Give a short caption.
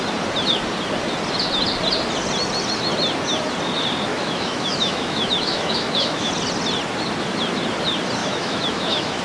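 Steady rush of falling water from a waterfall.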